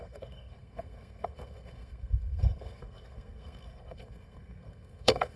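Small plastic ticks and rubbing as fingers twist the licence-plate lamp's bulb holder out and pull the glass W5W wedge bulb from its socket, with a couple of dull bumps halfway through and one sharp click near the end.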